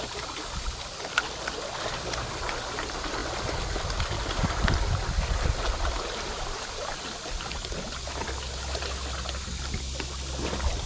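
Water lapping and trickling against a small fishing boat's hull, over a low steady hum.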